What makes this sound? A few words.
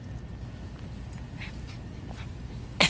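puppy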